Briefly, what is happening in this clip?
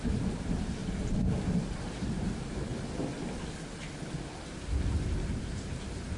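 Thunder rolling over steady rain.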